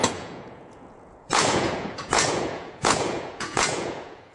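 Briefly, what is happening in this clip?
Ruger Max-9 9mm pistol fired in rapid strings at steel targets, each shot sharp with a short ringing tail.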